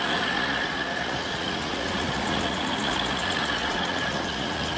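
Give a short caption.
A train running at the station.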